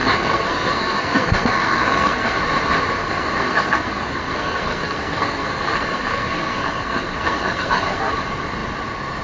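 Whitewater rapids rushing around an inflatable raft, a steady noisy roar that grows slowly quieter toward the end, with one sharp knock about one and a half seconds in.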